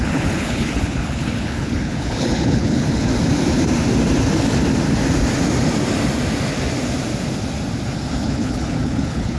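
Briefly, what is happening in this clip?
Ocean surf breaking and washing up the beach, a steady rush that swells and eases, with wind buffeting the microphone.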